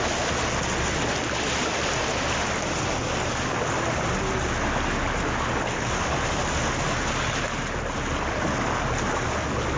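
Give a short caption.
Sea water rushing and splashing along a moving boat's bow, with wind buffeting the microphone.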